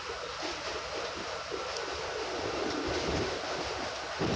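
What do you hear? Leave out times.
Interior of an R32 subway car running on the rails: a steady rumble of wheels and car body.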